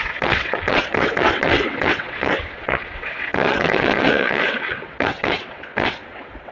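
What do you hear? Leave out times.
Fireworks going off.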